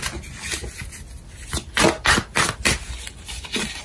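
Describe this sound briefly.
Tarot cards being handled: scattered short flicks and taps of card stock.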